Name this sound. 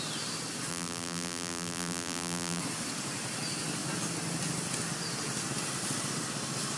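traffic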